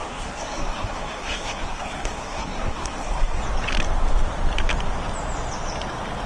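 Outdoor pond-bank ambience: a low rumble of wind on the microphone that swells around the middle, with small birds giving short chirps that fall in pitch. A few sharp clicks come about three and a half to four and a half seconds in.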